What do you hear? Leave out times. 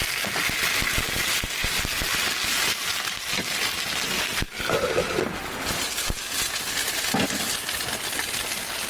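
Gyoza dumplings frying in a lidded pan on a butane camp stove: a steady, loud sizzle with small spitting pops, broken by a few short cuts.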